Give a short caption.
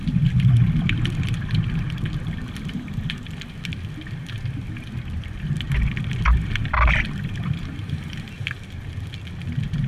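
Underwater sound heard through an action camera's housing.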